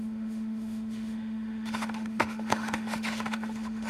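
Plastic blister-pack packaging and paper leaflet being handled, crinkling in a cluster of crackles and clicks about two to three and a half seconds in, over a steady low hum.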